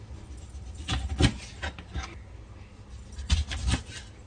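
Kitchen knife cutting oranges in half, the blade knocking on a plastic cutting board a few times.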